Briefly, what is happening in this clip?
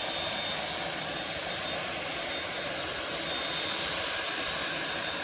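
Jet engines of a Japan Airlines Boeing 787-9 running loud and steady, with a thin high whine over the rush of the engines.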